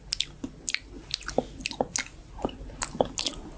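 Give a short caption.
Close-miked ASMR mouth sounds of mock eating.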